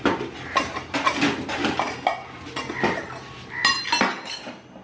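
Stainless steel containers and lids clinking and clattering as they are handled and set down on a stone countertop: a string of metallic taps with a brief ring, the sharpest knocks about four seconds in.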